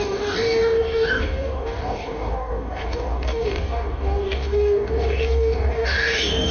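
Quran recitation played over loudspeakers, heard at a distance as a continuous wavering chant that holds long notes. Birds chirp over it at the start and again near the end.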